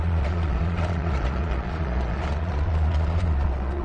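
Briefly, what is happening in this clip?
Driving noise heard from inside a moving car's cabin.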